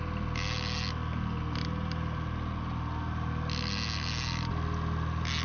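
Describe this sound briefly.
A fishing boat's engine running steadily at trolling speed.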